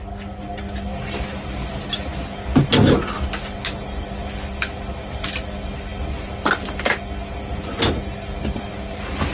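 Scattered metallic clinks and knocks of plumbing tools and pipe fittings being handled, the loudest a clatter about two and a half seconds in, over a faint steady hum.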